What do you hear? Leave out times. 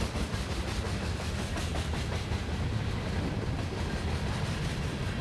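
BNSF grain train of covered hopper cars rolling past close by: a steady rumble with the clatter of steel wheels on the rails.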